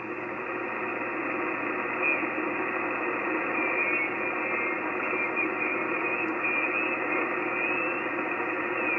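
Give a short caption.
Receiver hiss and static of the 80 m band from an Icom HF transceiver's speaker, as the tuning knob is turned between stations.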